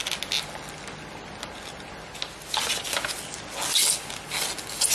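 Packaging handled by hand: scattered short rustles and light clicks, the sharpest about four seconds in.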